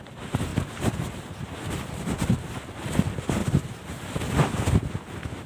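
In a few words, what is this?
microphone noise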